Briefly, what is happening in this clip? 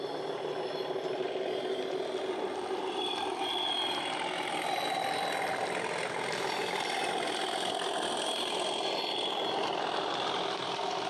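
Model Class 37 diesel sound from a LokSound DCC decoder played through the locomotive's small speaker.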